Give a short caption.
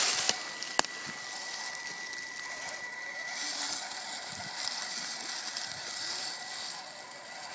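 Electric RC rock crawler (Losi) creeping over dry leaf litter: a steady high whine from its motor and gearing under the crunch and rustle of its tyres in the leaves.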